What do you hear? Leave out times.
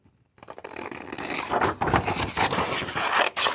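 Scissors cutting paper, with the rustle of the sheet being turned, in three stretches separated by short pauses.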